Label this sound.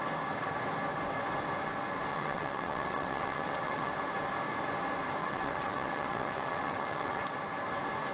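lathe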